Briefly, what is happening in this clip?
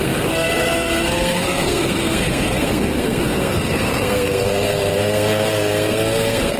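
Rotax Max 125 cc single-cylinder two-stroke kart engine at racing speed.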